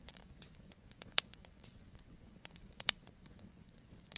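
A wood fire crackling: sparse sharp pops at irregular intervals over a low rumble.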